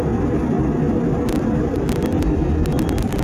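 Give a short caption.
Aircraft cabin noise: a steady low rumble of engine and airflow, with scattered faint clicks.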